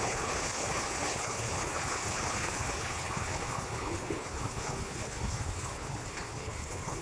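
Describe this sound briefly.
Cameco sugarcane harvester at work in the field: a loud, steady engine noise with a strong hiss from cutting and chopping cane.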